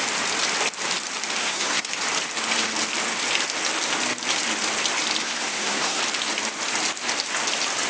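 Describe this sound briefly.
Steady rain falling: a dense, even hiss with many individual drops ticking close by.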